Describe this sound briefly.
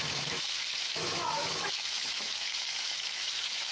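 Batter-coated brinjal fritters deep-frying in hot oil in a steel pan: a steady, dense sizzle, with a spoon turning the fritters now and then.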